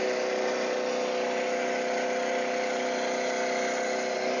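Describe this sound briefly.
Isuzu four-door pickup's turbo-diesel engine held at high revs during a burnout, the rear tyres spinning and smoking.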